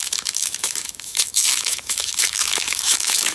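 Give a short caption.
O-Pee-Chee hockey card pack wrapper being torn open and crinkled by hand.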